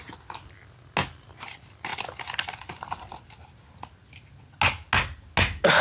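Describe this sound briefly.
Hissing squirts of a spray bottle onto a laptop screen and the scratchy scrubbing of a bristle hairbrush across the glass.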